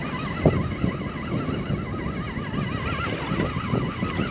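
A steady high warbling tone, wavering in pitch a few times a second, over low background noise, with a short knock about half a second in.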